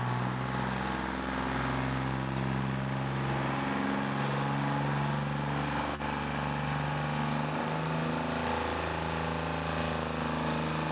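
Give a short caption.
Small diesel switcher locomotive's engine running as it moves along the track.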